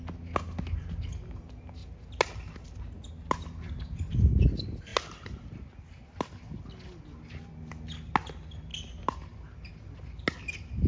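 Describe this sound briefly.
Pickleball paddles striking the ball in a rally.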